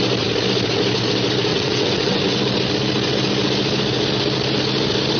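Pratt & Whitney R-4360 Wasp Major, a 28-cylinder four-row radial aircraft engine, running steadily on a test stand with no propeller fitted.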